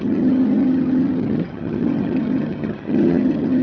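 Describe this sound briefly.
Beta 250RR dirt bike engine revving up and down, its pitch rising and falling constantly as the throttle is worked over the trail, with scattered knocks and clatter from the bike over rough ground.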